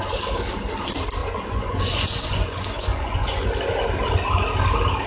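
Spice-coated taro root pieces deep-frying in hot oil, sizzling and crackling, with denser bursts of crackle as more pieces are dropped in.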